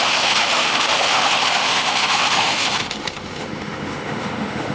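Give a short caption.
A tub of water and live roach tipped into a pond.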